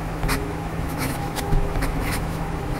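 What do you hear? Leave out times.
Fine-tip pen writing cursive on lined notebook paper.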